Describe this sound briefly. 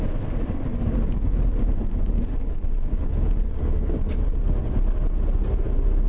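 Car engine and road noise heard from inside the cabin while driving slowly, a steady hum whose pitch drifts gently up and down with speed.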